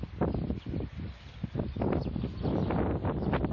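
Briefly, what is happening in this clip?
Wind buffeting a smartphone's microphone, a loud, gusty low rumble that rises and falls unevenly.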